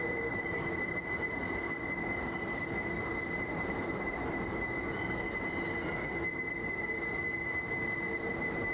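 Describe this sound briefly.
NYC Subway R160A train moving away along the track, its steel wheels squealing against the rails in a steady high-pitched tone, with shriller squeals coming and going above it, over the rumble of the wheels.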